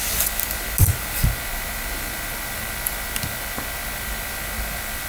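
Typing on a computer keyboard: a few quick keystrokes, one harder key press about a second in, then only a faint steady hum.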